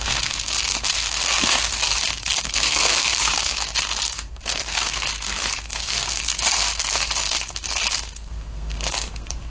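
Thin clear plastic wrapper crinkling and crackling in the hands as a squishy toy is unwrapped, in irregular handfuls; it dies down about seven and a half seconds in.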